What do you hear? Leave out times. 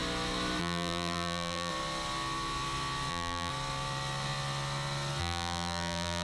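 Stock car's V8 engine at racing speed, heard from inside the cockpit, its pitch slowly rising and falling as the car laps the oval.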